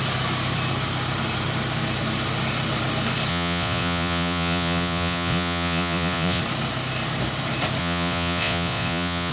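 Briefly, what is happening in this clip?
Kubota crawler combine harvester's diesel engine running steadily as the machine creeps forward on its tracks, with a few sharp clanks along the way.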